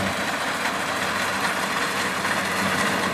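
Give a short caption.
Kubota DC70 rice combine harvester running steadily under load as it cuts and threshes rice: a steady diesel engine hum together with the mechanical noise of its cutting and threshing gear.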